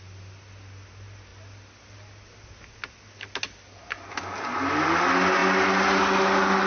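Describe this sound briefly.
Kobalt 40-volt 20-inch cordless electric lawn mower: after a few clicks.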